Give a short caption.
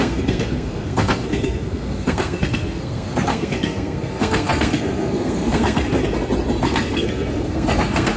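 Intermodal freight cars rolling past over jointed rail: a steady rumble broken by repeated clickety-clack as the wheelsets strike the rail joints.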